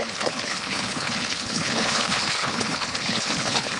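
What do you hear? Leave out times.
Hilsa fish heads frying in hot mustard oil in an aluminium wok: a steady sizzle, with the metal spatula scraping and clicking against the pan as the pieces are stirred and lifted out.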